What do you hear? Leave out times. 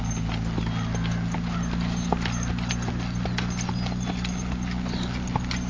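Quarter horse trotting on a dirt track, its hoofbeats sounding as scattered clip-clops, with a steady low hum underneath.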